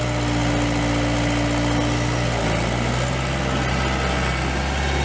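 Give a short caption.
1994 Case 1845C skid steer's four-cylinder diesel engine running steadily.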